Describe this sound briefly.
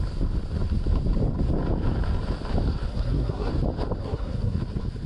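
Wind buffeting a phone microphone during a downhill ski run, a steady low rumble, with the skis hissing and scraping over groomed snow.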